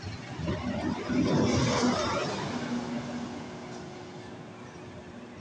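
Small diesel shunting locomotive and a loaded flat wagon rolling past, wheels clattering over rail joints, loudest about one and a half seconds in. The locomotive's engine then hums on a steady low note that fades as it pulls away.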